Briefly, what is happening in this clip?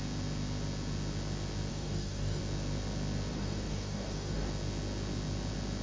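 Steady hiss with a low electrical hum underneath, the background noise of the recording.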